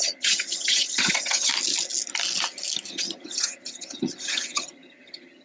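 A beaded stone necklace being handled: small beads clicking and rustling against each other and the tabletop in irregular little clicks, thinning out and stopping about five seconds in.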